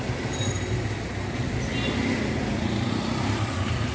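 Road traffic noise: a steady low engine rumble from passing or idling vehicles.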